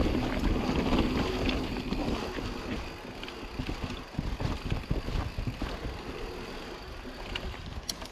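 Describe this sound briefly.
Mountain bike riding a dirt singletrack: tyres rolling over the trail and the bike rattling over bumps.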